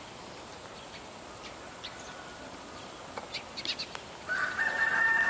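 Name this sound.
rooster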